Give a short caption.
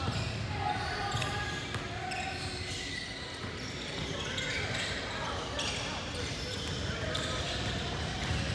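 Basketball bouncing on a hardwood gym floor during play, with scattered sharp strikes. Voices of players and onlookers mix in, and the sound echoes in the gym.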